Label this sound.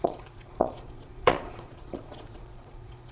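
potato masher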